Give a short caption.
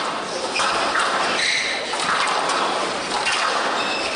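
Squash rally on a glass court: the ball knocked sharply off rackets and walls again and again at an irregular pace, over background crowd voices.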